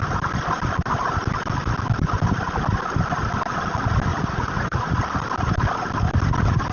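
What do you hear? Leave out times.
Chalk drawing on a blackboard: soft, irregular knocks from chalk strokes over a steady background hiss.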